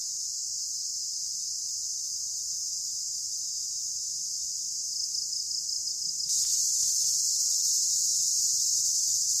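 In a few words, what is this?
insects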